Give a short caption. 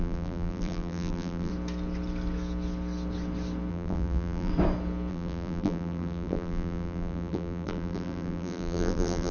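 A steel chisel rubbed back and forth on a sharpening stone in two long spells of scraping, reworking a bevel that was not at 30 degrees. Brief knocks of tools being handled on the table come in between, over a steady electrical hum.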